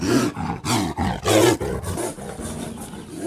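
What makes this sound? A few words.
tiger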